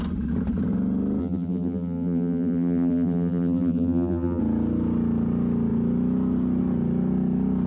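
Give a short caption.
Can-Am Renegade X mr ATV's V-twin engine running under throttle, heard close up from the machine itself, as it rides over rutted, muddy ground.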